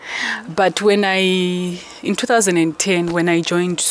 Office of Basilwizi Trust, Binga, Zimbabwe - Abbigal Muleya - they teach me what i don't know...
Abbigal describes her work with rural women, the partnership she experiences “they teach me what I don’t know, and I teach them what they don’t know”… and she relates how she re-tells information she has gathered in online research to the local crafts women so that together with them, and based on their knowledge and skills, new products and new ways of production can be developed …
The recordings with Abbigal are archived here: